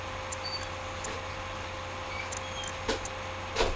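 Steady low hum with a faint steady higher tone, broken by two short knocks a little after three seconds in, the second louder.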